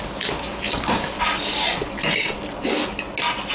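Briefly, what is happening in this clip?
Forks clinking and scraping against plates at irregular moments while several people eat noodles and dumplings, mixed with eating sounds.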